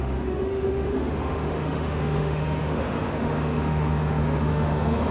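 Bobcat T650 compact track loader's diesel engine running steadily as the machine drives up and past, slowly growing louder as it comes closer.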